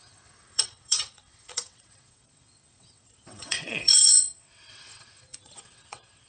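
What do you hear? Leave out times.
A few sharp metal clicks and clinks.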